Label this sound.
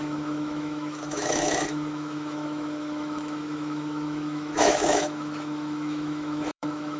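sewing machine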